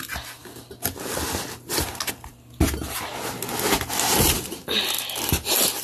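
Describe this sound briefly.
Packing material crunching, scraping and rustling as a ceiling fan's metal mounting bracket is worked loose by hand from its insert in a cardboard box. Irregular knocks and scrapes run throughout.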